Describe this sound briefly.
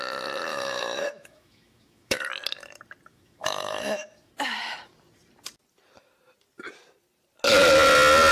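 A woman burping.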